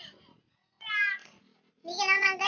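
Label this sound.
meow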